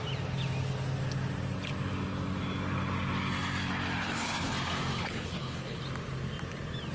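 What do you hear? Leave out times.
Motor vehicles passing on the nearby road.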